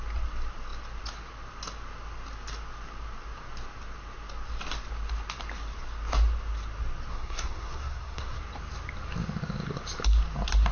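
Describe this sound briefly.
Hockey trading cards being handled and flipped through by hand: light clicks and slides of card stock against card.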